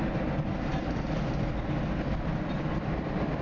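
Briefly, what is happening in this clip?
Inside a Scania L113CRL single-deck bus on the move: the rear-mounted 11-litre six-cylinder diesel running under load with body and window rattle.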